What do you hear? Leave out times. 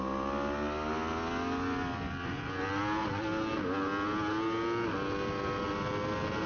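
2019 Yamaha R1's crossplane inline-four accelerating hard on track.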